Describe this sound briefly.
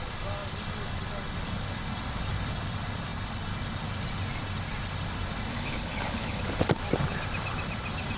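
A steady, high-pitched insect chorus drones without a break.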